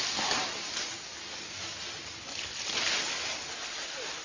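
Rustling of palm fronds and leaves, a rough hiss that swells near the start and again about two and a half seconds in, with a few faint ticks.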